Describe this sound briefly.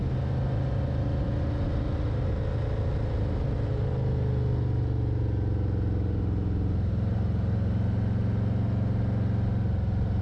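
A vehicle engine running steadily, its pitch dipping and rising again a few times as the engine speed changes.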